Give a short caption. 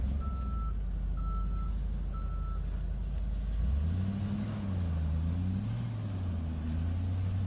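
2006 GMC W4500 box truck with its 6.0L gas V8.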